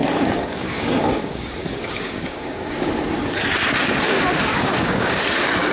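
Wind buffeting a phone's microphone during a run down a groomed slope, with a rider's edges scraping over the snow; the scraping hiss gets louder about three seconds in.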